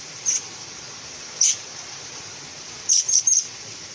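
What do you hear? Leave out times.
Murai kopi songbird giving short, high-pitched calls at irregular intervals, about a dozen in all.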